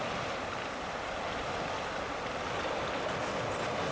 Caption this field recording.
The wind, the sea, people coming down to the beach looking at the huge castle on the rock. Very quiet and meditative place. Rec with Tascam DR-05 on the cliff in front of the sea.